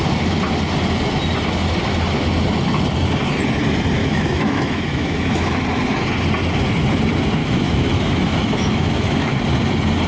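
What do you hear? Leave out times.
Tata Hitachi 200 crawler excavator's diesel engine running steadily as the machine travels on its steel tracks over gravel.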